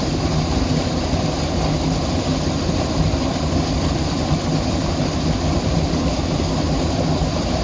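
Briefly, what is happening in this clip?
Small stream rushing and churning as white water down a stone-lined channel: a steady, unbroken rush with a deep low rumble.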